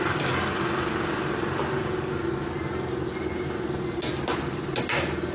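Chicken curry simmering and bubbling in a pan while a metal ladle stirs it, the ladle clinking against the pan once near the start and several times about four seconds in.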